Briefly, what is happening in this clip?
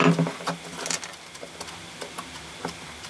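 Benchtop drill press drilling holes through a metal cleaver's handle tang.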